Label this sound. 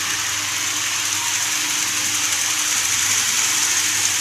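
model train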